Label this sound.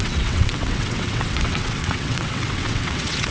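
lava flow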